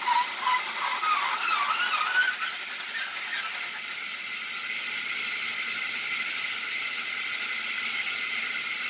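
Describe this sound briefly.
Horizontal band sawmill running with a steady hiss while its log carriage moves along the rails.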